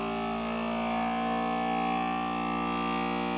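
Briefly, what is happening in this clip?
Countertop vacuum sealer's pump motor running steadily, drawing the air out of a plastic bag of deer ribs.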